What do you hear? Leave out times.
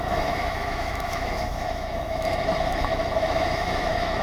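Steady rushing of air and sliding snow past a camera travelling down a groomed ski slope.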